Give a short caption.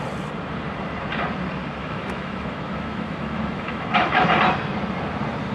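Indian Railways BOXN freight wagon rake moving away.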